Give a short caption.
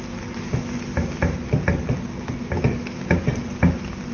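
Spatula stirring and tossing cooked rice in a non-stick wok.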